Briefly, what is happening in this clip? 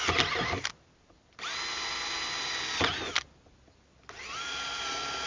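Cordless drill with a twist bit boring holes one after another through the thin rim of a plastic tub.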